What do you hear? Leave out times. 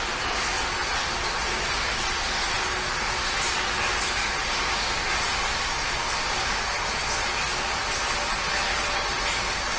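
A few knocks and clatters.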